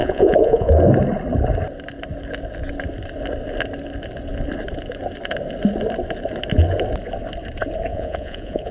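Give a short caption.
Muffled underwater sound picked up by an action camera held below the surface: water sloshing and gurgling against the camera.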